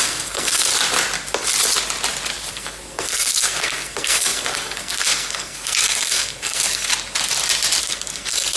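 The pages of a Bible being leafed through while someone looks for a passage: irregular rustles of thin paper with small clicks and taps.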